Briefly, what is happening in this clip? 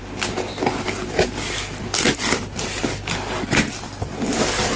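Cardboard box opened by hand: packing tape torn off and flaps pulled back, with cardboard rustling and scraping and several sharp taps and clicks.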